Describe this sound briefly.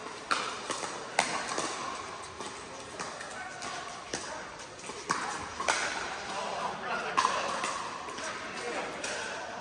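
Pickleball paddles striking a hard plastic ball in a rally: sharp pocks at irregular intervals, with more hits from neighbouring courts, over the chatter of players.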